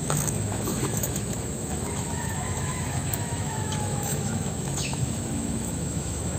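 Metal fork scraping and tapping lightly on a banana leaf, picking up the last noodles in a few faint clicks. A long, faint, distant bird call runs through the middle, sloping gently down in pitch.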